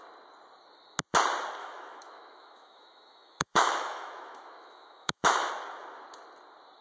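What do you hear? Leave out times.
Canik 55 S120 9mm pistol firing 115-grain full metal jacket rounds.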